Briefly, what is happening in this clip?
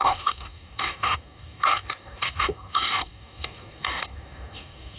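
Metal spoon stirring ground walnuts and sugar in an enamel bowl, with irregular scrapes and clinks against the bowl.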